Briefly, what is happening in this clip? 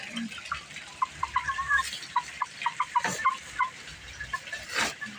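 Bantam chickens clucking in short, repeated notes.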